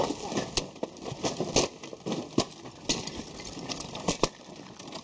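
Irregular sharp clicks and knocks from wooden bird cages being handled and moved about on the ground.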